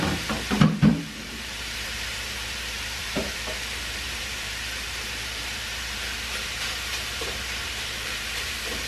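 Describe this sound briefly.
Chicken and diced vegetables sizzling in oil in a frying pan.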